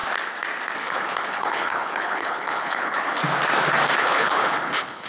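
Applause: sharp, evenly spaced claps close to the microphone, about four a second, then a broader wave of clapping from the audience that swells and dies away near the end.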